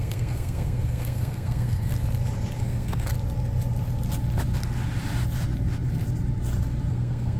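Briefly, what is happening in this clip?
Puppy pads crinkling and rustling, with scattered small clicks, as a shih tzu puppy noses and mouths a plush toy on them, over a steady low hum.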